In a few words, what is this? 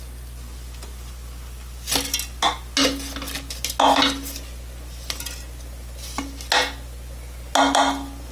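air fryer basket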